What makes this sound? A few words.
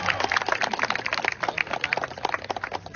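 applause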